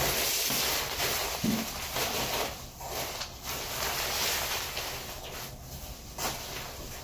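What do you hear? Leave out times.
Rustling of a lightweight waterproof down jacket's thin shell fabric as the hood is pulled up over the head and adjusted by hand.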